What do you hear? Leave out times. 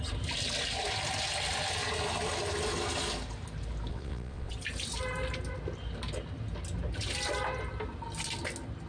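Wet mouth sounds of a toothbrush working a mouthful of toothpaste foam on the tongue: scattered short wet clicks and squelches over a low steady hum.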